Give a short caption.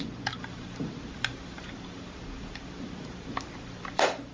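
Metal vintage powder compact being handled.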